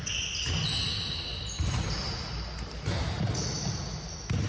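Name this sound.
basketball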